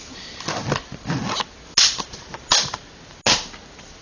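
Plastic DVD cases being handled: some soft rustling and shuffling, then three sharp snaps or clacks about three-quarters of a second apart in the second half.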